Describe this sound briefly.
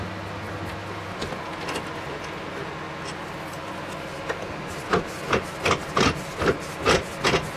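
A wood lathe spins an elm burl and resin pepper-mill blank while a long bit bores out its centre.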